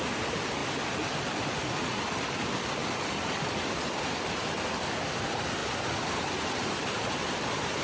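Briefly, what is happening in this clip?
Water of a rocky forest stream and small waterfall cascading over boulders: a steady, even rush.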